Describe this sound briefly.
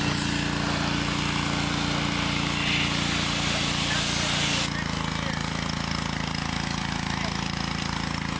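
Gas pressure washer's small engine catching right after a pull start.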